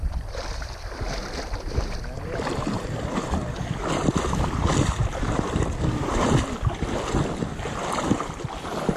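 Water sloshing and splashing irregularly around a person wading through a shallow river, with wind buffeting the microphone.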